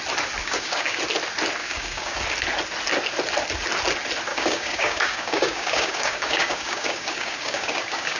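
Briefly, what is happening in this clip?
Heavy rain falling, heard faintly: a steady hiss of rain with many individual drops ticking and pattering through it.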